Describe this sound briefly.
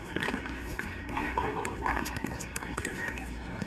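Pickleball paddles striking a hard plastic pickleball through a doubles rally.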